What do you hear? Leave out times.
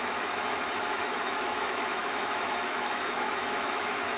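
Desktop A3/A4 paper folding machine running steadily with its cross-fold unit, a continuous mechanical whir of motor and rollers.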